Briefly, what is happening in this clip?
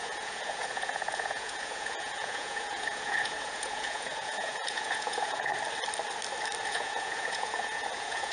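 Underwater sea ambience picked up by an underwater camera: a steady fizzing crackle of many tiny clicks.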